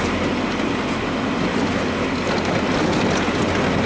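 GAZelle van driving on a snowy road, heard inside the cab: a steady engine and tyre drone, with a single thump about three seconds in.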